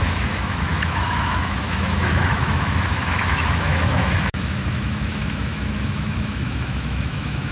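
Steady low engine-like hum over a faint even hiss, with a brief dropout about four and a half seconds in.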